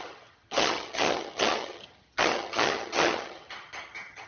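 A group clapping in unison in the Masonic battery of three times three: two groups of three sharp claps, the last group ending about three seconds in. A few weaker, scattered claps follow near the end.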